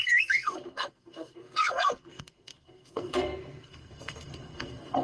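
A dog barking: two loud barks in the first two seconds, then softer ones.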